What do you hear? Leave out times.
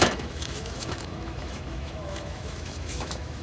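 Steady store background hum with a few sharp knocks.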